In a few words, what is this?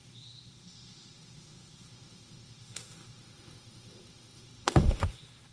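knocks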